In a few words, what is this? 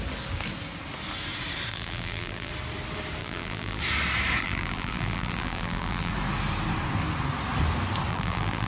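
car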